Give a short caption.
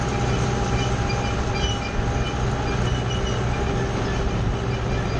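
Kubota tractor's diesel engine running steadily at working speed while towing a wheel rake through cut hay.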